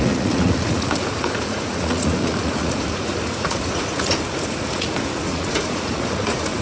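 Nickel- to grape-size hail and rain pouring down onto a wooden deck and patio furniture: a steady hiss of rain with scattered sharp clicks of single hailstones striking.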